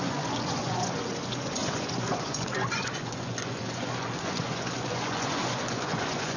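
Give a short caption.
Sweet millet pancakes frying in shallow oil on a flat griddle: a steady, rain-like sizzle.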